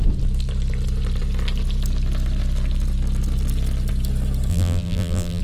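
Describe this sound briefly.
Electroacoustic film score: a steady low drone of several held tones under a fine crackling fizz of many tiny clicks.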